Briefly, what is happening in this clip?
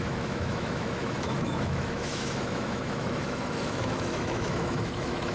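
Front-load garbage truck (Wittke Starlight body on a CCC LET2 chassis) working.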